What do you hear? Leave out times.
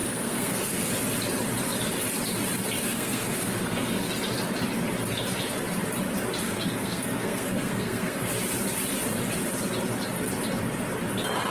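Chunks of meat sizzling steadily as they fry in hot oil in a wok.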